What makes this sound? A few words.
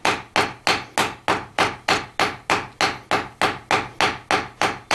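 hammer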